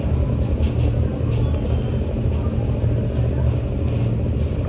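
Mechanical wave driver vibrating a string at about 15 Hz, giving a steady low hum.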